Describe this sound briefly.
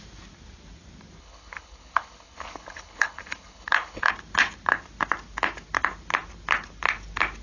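Scattered clicks and scrapes from handling a small corked glass vial and a plastic eyeshadow compact.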